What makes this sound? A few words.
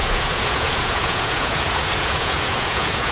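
creek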